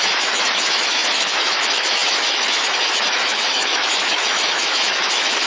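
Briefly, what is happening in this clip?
Brook in flood, a steady rush of white water pouring over rocks and under a footbridge.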